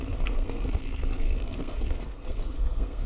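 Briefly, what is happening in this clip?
Mountain bike rolling along a dirt trail.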